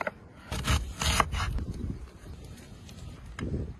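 Kitchen knife slicing through a peeled onion onto a wooden cutting board: two drawn, scraping cuts about a second in.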